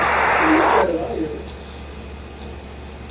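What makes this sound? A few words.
radio static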